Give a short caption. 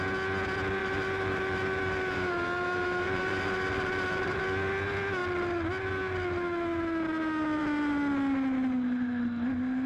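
Racing superbike engine heard onboard, its revs falling as it slows for corners and climbing again under acceleration several times over.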